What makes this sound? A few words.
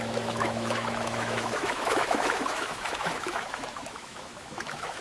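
water waves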